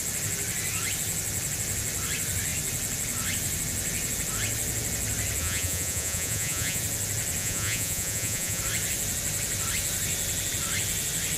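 Tsukutsuku-boshi cicada singing: a steady, high, rapidly pulsing buzz. Through it runs a lower, short chirp that repeats about once a second.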